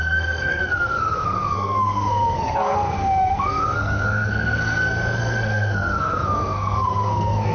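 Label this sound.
fire truck siren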